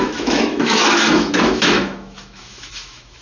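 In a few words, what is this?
car fender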